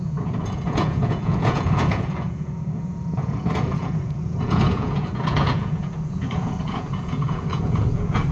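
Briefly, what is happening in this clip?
Tata Hitachi hydraulic crawler excavator's diesel engine running steadily under load, with irregular knocks and clatter of the steel bucket scraping and striking rock and loose stone.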